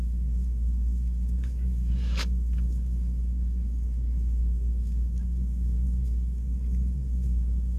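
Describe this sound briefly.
Steady low hum, with a few faint clicks of wooden knitting needles scattered over it.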